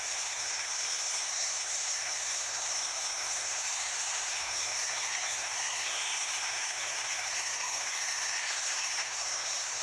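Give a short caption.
Sawmill band saw running and cutting planks fed through its blade: a loud, steady, high-pitched hiss.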